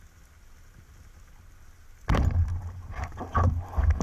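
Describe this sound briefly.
Underwater, a quiet low rumble and hiss of the sea.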